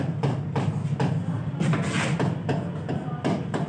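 Stylus tapping and rubbing on the glass of an interactive whiteboard screen as figures are written: a quick run of light taps, about three or four a second, with a brief scratchy stroke a little after two seconds, over a steady low hum.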